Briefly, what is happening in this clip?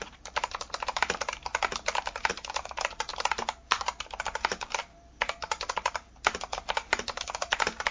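Fast, continuous typing on a Dustsilver D66 mechanical keyboard with Gateron Brown tactile switches.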